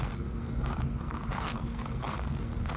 Soundscapes > Nature
walk in park near water (1)
A walk in the park near water in Texas
gravel, Nature, walk, footsteps, water